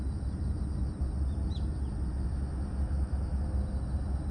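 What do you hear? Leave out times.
Outdoor ambience: a steady low rumble, with a faint high hiss and a couple of brief bird chirps.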